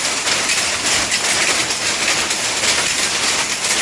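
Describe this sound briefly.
Several power looms running together in a silk weaving shed, giving a loud, dense, steady mechanical clatter with no break.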